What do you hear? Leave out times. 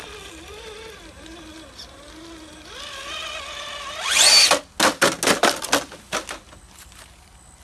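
RC crawler truck's brushed 550 electric motor and geared drivetrain whining, the pitch rising and falling with the throttle as it crawls over concrete rocks.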